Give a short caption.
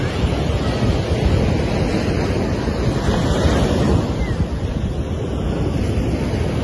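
Steady rush of sea surf on a sandy beach, with wind rumbling on the microphone.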